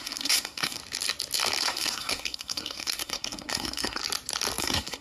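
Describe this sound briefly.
Pokémon booster pack's foil wrapper being torn open and crinkled in the hands.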